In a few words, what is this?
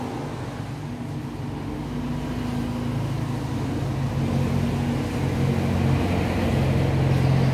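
hand tools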